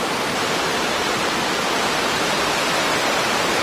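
Wide, tiered waterfall rushing steadily over rock ledges, running high and gushing after rain.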